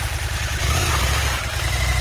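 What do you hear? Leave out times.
Adventure motorcycle engine running steadily just after being started.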